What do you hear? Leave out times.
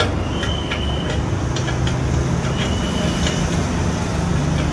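Metal clicks and ticks of a spanner working bolts on a scooter engine's cylinder head, with a few short high squeaks, over a steady workshop background noise.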